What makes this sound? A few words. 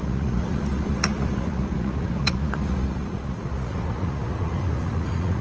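spoon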